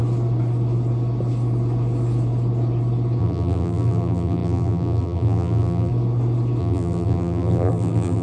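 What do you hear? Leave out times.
Dishwasher running in the background: a steady low hum. A few faint scratches of a dry-erase marker on a whiteboard.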